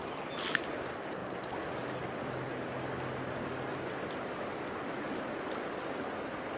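Steady rush of a flowing river, with one short sharp click under a second in.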